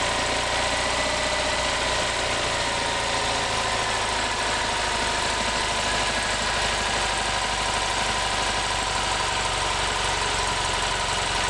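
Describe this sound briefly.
Freshly rebuilt Fiat 500 F 499cc air-cooled two-cylinder engine idling steadily.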